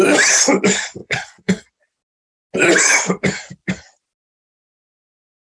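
A man coughing and clearing his throat in two bouts, each a quick run of several hacks, the second starting about two and a half seconds in.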